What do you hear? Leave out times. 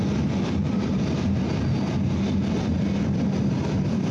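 Loud, dense festival drumming from a street-dance percussion ensemble, so close to full scale that it blurs into a steady low rumble.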